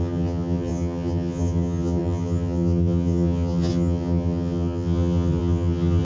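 Steady low drone of a vehicle cruising at motorway speed, heard from inside the cab: engine and tyre noise with no change in pitch or level.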